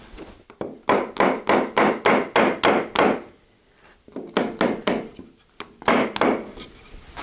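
A wooden 2x4 tapping block being knocked against the edge of a plastic-backed OSB subfloor panel, driving its tongue-and-groove joint together. There is a quick run of about nine wooden thunks at about three a second, then a short pause and two shorter groups of knocks.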